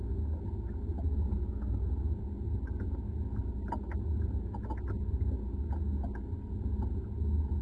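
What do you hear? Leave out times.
Steady low rumble of a boat's engine running.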